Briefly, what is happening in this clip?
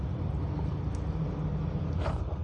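Fingers mixing dal and rice on a steel plate.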